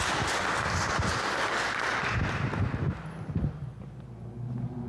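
A small group clapping, a dense patter that lasts about three and a half seconds and then dies away.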